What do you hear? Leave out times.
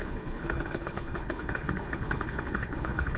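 Kawasaki Ninja RR two-stroke single, running with a new cylinder block and fresh porting.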